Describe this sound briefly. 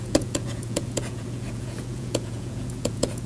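Stylus writing on a tablet: irregular light taps and scratches as each letter is formed, over a low steady hum.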